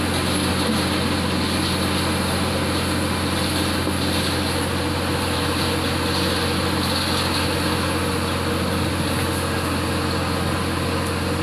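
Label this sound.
bulldozer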